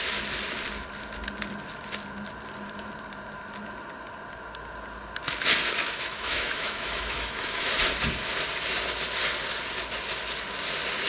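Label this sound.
plastic bag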